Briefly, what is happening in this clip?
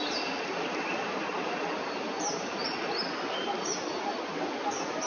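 Many short, high, quick bird chirps scattered over a steady background hiss of ambient noise.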